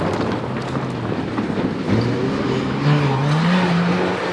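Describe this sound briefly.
Classic rally car's engine running hard on a stage.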